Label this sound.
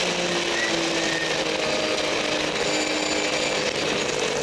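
race car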